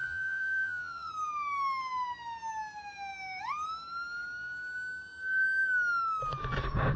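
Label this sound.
siren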